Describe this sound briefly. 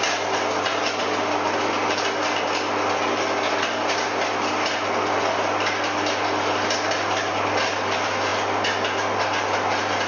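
Motor-driven MonsterMill roller mill, turned by a 180 RPM electric motor, switched on and crushing barley malt: a dense crackle of grain over a steady motor hum.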